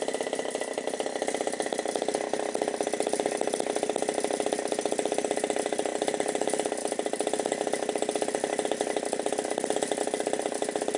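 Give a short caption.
17cc two-stroke petrol model-aircraft engine running fast on a test stand.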